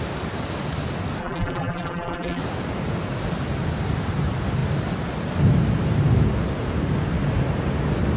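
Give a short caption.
Steady rain with thunder.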